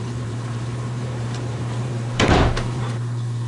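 A door banging shut once, about two and a half seconds in, over a steady low electrical hum.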